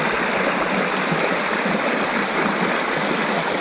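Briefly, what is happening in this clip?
Shallow river water running over stones, a steady rushing.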